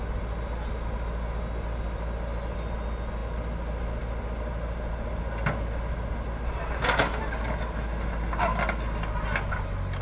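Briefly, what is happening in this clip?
JCB 3DX backhoe loader's diesel engine running steadily under load while it digs and loads earth, a continuous low drone.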